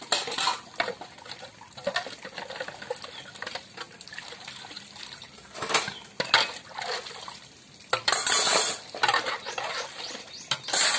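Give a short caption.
Stainless steel dishes and pots clinking and clattering as they are scrubbed and rinsed by hand in a basin of water.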